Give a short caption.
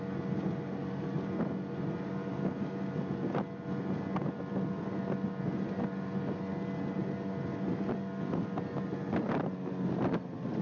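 Evinrude 115 HO G2 three-cylinder two-stroke outboard accelerating hard from low revs.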